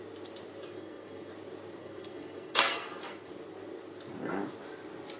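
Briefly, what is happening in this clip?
Small plastic clicks and taps as a Samsung Galaxy S3's internal parts are worked back into the phone frame with fingers and a plastic pry tool.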